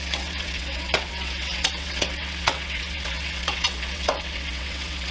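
Chopped celery, carrot and onion sizzling steadily in butter in a stainless steel saucepan as they sweat, while a wooden spoon stirs them and knocks against the pan several times.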